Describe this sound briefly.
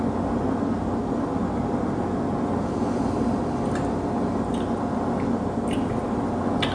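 Steady low room hum while a man sips and tastes neat gin.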